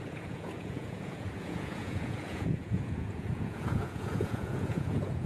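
Sea waves washing against shoreline rocks, with wind buffeting the microphone in gusts that get stronger from about two and a half seconds in.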